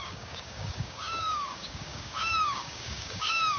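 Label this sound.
bird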